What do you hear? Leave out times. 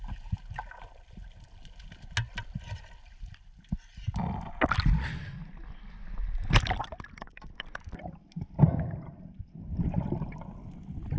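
Underwater sound as a diver spearfishing for cuttlefish moves through the water: muffled gurgling and sloshing, with a few sharp clicks or knocks.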